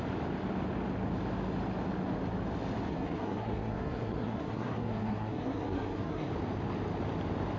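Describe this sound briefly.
Engines of loaded steel cargo barges running steadily as the boats pass along the canal.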